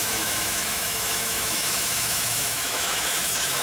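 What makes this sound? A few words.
cutting torch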